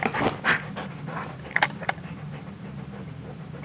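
A dog panting in quick short breaths for about the first second, then going quieter, with a couple of faint clicks about two seconds in.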